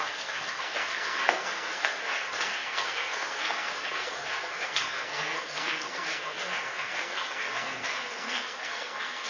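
A small audience applauding: many hands clapping at once.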